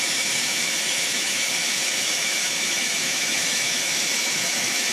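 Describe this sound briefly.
Plastic-drum blow-moulding machine running: loud, continuous machinery noise.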